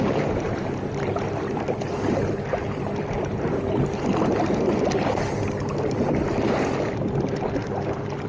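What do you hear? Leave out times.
Water sloshing and splashing along a kayak hull under way, with a faint steady hum from the Old Town AutoPilot 136's electric trolling motor.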